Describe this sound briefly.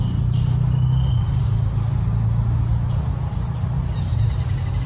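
Insects calling in rapid, high pulsed trills that start and stop in bouts, with a few short bird chirps.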